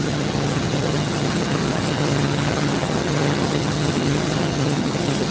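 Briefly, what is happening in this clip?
Steady, even rushing noise of a steelworks casting floor around a ladle of molten steel and the continuous caster, with no distinct knocks or tones.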